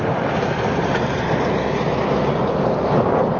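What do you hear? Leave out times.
Rally trucks' engines and tyres on desert gravel, a steady rush.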